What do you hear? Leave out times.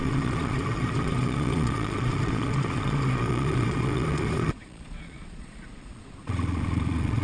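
Snowmobile engine running steadily while under way, heard from the rider's seat.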